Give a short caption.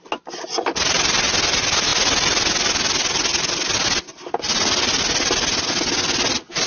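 Sanding gold paint off the face of a wooden decking board with routed lettering.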